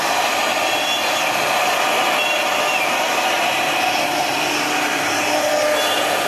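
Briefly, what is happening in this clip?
CNC router spindle running with a 4 mm up-down cutter milling slots in a 20 mm expanded PVC sheet: a steady, dense whirring hiss with a faint high whine that wavers slightly.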